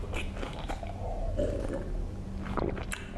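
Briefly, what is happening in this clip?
Close-miked biting and chewing of soft round pastries with a sesame crust, a dense run of small crunchy, wet mouth sounds.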